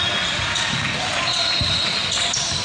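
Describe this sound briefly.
Basketball game in a large gym: the ball bouncing on the hardwood court, short high sneaker squeaks, and voices calling out, all echoing in the hall.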